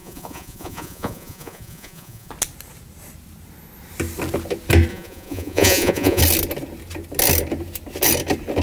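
Ratchet with a long extension and 10 mm socket tightening the bolt on a washer pulsator, the pawl clicking in repeated short strokes that begin about halfway through. Before that, only a single light click.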